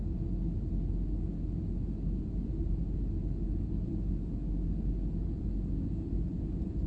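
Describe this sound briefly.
Steady, low rumble of engines and rushing air inside the cabin of an Airbus A320-family airliner descending on approach to land.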